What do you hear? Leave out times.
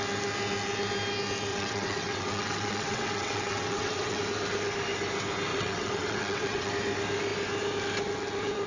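Reignmac RMM633 heavy-duty four-side moulder running and machining timber, a steady high hum from its spinning cutter heads over the dense noise of wood being cut.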